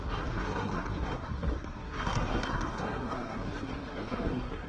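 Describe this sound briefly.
Wind rushing over the microphone and the tyre rumble of a mountain bike riding down a rocky downhill trail, with scattered knocks and rattles from the bike.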